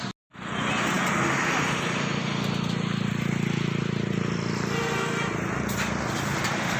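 A large coach bus drives past: its diesel engine hums steadily over tyre and road noise, growing loud as it comes close. Just before, the sound cuts out completely for a moment.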